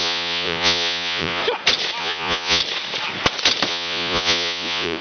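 SKS semi-automatic rifle firing in quick succession: about ten sharp shots at uneven intervals.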